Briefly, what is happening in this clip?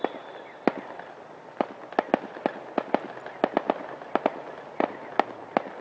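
Fireworks display: a steady run of sharp bangs from bursting shells, with several falling whistles.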